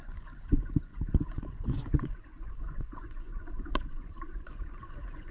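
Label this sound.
underwater water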